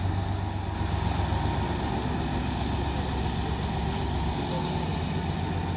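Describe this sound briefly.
Diesel engine of a 401Da shunting locomotive running with a steady low drone.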